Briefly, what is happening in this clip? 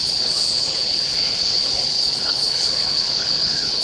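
Indoor vertical wind tunnel's airflow rushing steadily through the flight chamber, with a constant high-pitched whine on top.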